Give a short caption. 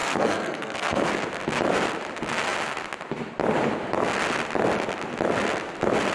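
A 100-shot, 25 mm consumer firework cake (Encore) firing.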